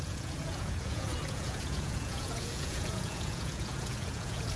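Egg kababs deep-frying in a wide karahi of hot oil: a steady sizzling and bubbling, over a steady low rumble.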